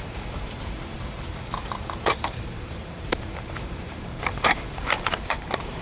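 Sharp snaps and clicks from a spring-powered Tokyo Marui VSR-10 G-Spec airsoft sniper rifle: a loud snap, another a second later, then a quick run of four or five clicks, typical of a shot followed by the bolt being cycled.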